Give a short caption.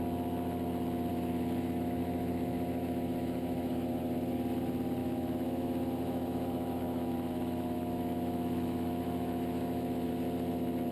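Two-seat paramotor trike's engine and propeller running at a steady cruising throttle in flight: one even drone that holds its pitch throughout.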